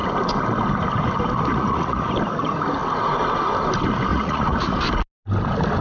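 Muffled underwater noise heard through a diving camera's housing: a steady rush of water with bubbling and scattered faint clicks. It cuts out completely for a moment about four and a half seconds in.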